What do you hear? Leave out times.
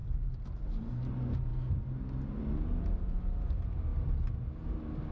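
Car engine running as the car is driven, its pitch rising and falling several times as it accelerates and eases off through the turns.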